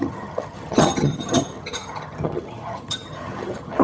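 Dishes and glassware clinking and knocking as things on a cluttered table are picked up and moved: a few separate clinks, the loudest near the end.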